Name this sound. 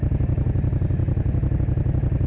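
motorcycle engine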